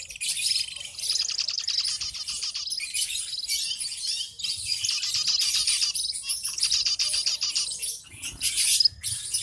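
A flock of small aviary finches chirping and twittering together: a dense, busy stream of high, thin calls and quick trills that thins out near the end.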